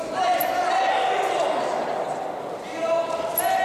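Loud, drawn-out shouting from people watching an amateur boxing bout: one long shout, then a shorter one near the end, over the thuds of the boxers' gloves and feet on the ring canvas.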